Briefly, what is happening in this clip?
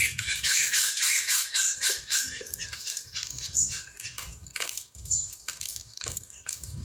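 Bicycle rolling over a cracked concrete path.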